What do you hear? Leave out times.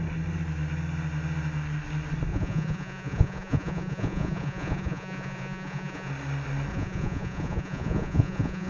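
Homebuilt Gaui 330X quadcopter's motors and propellers humming steadily, heard from a camera slung under the airframe.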